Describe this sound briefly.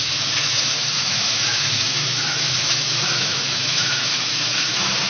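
Food sizzling as it fries in a stainless steel pan on a gas burner.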